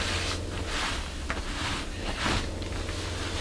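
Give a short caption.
Soft rustling and swishing of whole nappa leather hides being handled and shifted, several sweeps in a row, over a steady low hum.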